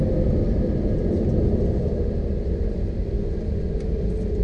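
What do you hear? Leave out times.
Cabin rumble of an Airbus A321 slowing on the runway after landing: the landing gear rolling and the engines running, fading gradually as the aircraft decelerates.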